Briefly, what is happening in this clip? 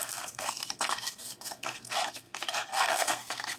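A 2022-23 Upper Deck SPx hockey card box being torn open by hand: cardboard flaps ripping and rustling.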